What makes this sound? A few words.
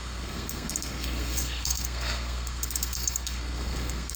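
keyboard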